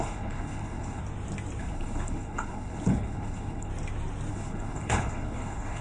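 Soft handling and rolling of cookie dough on a silicone baking mat, with two sharp knocks of a wooden rolling pin against the counter about two and a half and four and a half seconds in.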